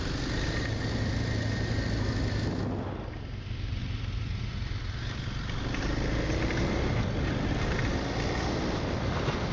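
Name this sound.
motorcycle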